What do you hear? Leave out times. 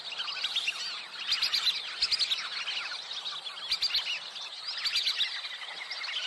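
A flock of whistling ducks calling together: many overlapping high, thin whistles that swell and ease in waves, with a few sharp clicks among them. These are mating-season calls of the kind played as a duck call.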